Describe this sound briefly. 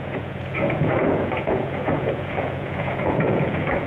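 Sounds of a scuffle: irregular knocks, bumps and scrapes.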